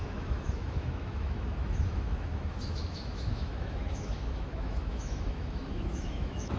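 A bird chirping: short high chirps about once a second, with a quicker cluster of chirps about two and a half seconds in, over a steady low outdoor rumble.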